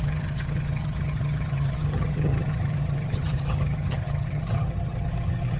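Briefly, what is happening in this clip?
Toyota 4Runner's 1KZ four-cylinder turbo-diesel, converted to mechanical injection, running at low revs as the 4WD crawls over rocks.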